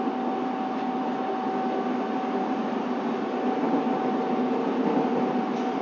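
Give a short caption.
Running sound heard inside a Fukuoka City Subway 2000 series train car: a steady rumble of wheels on rail under a steady motor whine.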